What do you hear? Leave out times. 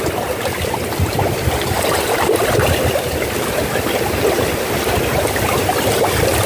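Sea water lapping and slapping irregularly against a bamboo fishing platform, with wind buffeting the microphone in a low rumble.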